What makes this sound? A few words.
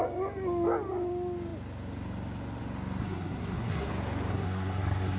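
dog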